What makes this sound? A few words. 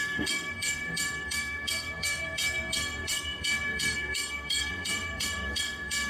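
crossing bell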